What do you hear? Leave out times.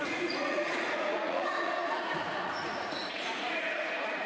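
A futsal ball being kicked and bouncing on a hard indoor court, a few dull thuds, under shouting voices, all echoing in a large sports hall.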